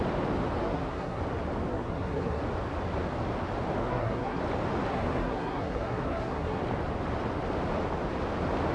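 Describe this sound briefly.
Ocean surf washing onto a sandy beach: a continuous rush of waves that swells and eases.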